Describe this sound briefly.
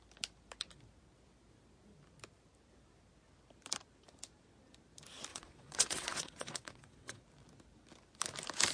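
Plastic packaging and bubble wrap crinkling as food items are handled in a shipping box.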